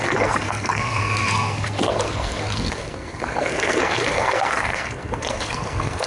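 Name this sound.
kayak paddle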